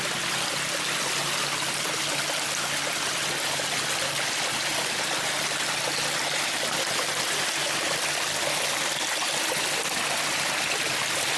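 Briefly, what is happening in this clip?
Shallow rocky creek running over stones, a steady rushing of water.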